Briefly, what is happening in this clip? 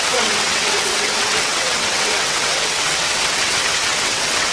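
Water pouring over a small weir: a steady, even rush that holds unchanged.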